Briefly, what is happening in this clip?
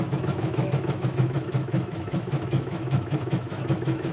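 Computerized embroidery machine stitching a test design, its needle striking in rapid, even strokes.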